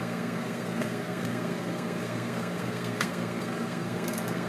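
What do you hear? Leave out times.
Steady low electrical hum and hiss.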